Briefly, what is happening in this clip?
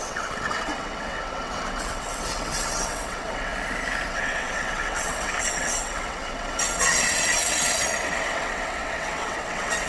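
A train rolling past with its wheels squealing and screeching against the rails.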